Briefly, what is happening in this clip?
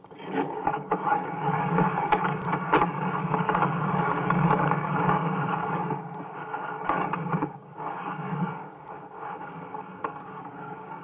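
Sewer inspection camera's push rod being fed down a sewer line.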